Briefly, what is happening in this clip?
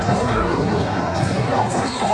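A basketball bouncing on a hardwood gym floor during play, with voices calling out across the court, all echoing in a large hall.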